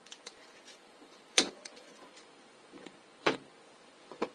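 Sleeved trading cards and a card deck being tapped and set down on a table and playmat: a few short, sharp taps, the loudest about one and a half seconds in.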